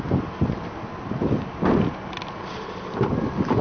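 Wind on the microphone with a few soft thumps, and one sharper knock about two seconds in.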